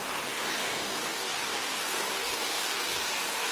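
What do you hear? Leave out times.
Small waterfall pouring into a shallow rock pool close by: a steady, even rush of falling water.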